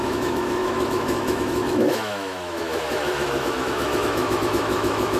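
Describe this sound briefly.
2001 Yamaha YZ250 single-cylinder two-stroke engine idling steadily after a top-end rebuild and new jets.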